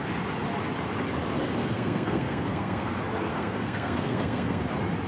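Double-stack intermodal freight train's well cars rolling past close by: a steady, loud rumble and rattle of steel wheels on rail.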